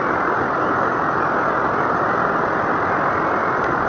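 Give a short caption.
River water rushing, a steady even roar with no change in level.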